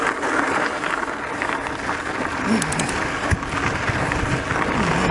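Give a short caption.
Mountain bike rolling over a rocky dirt trail: tyres crunching on loose gravel and stones, with a constant rattle and knocking from the bike and the handlebar-mounted camera over the bumps.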